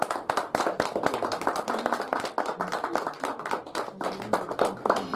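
Audience applauding by hand, with individual claps distinct, as a poem ends.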